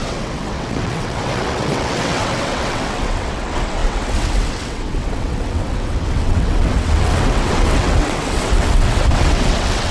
so direct..so strong so blue
Red Sea Governate, Egypt